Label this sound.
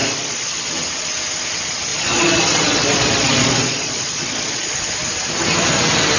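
angle grinder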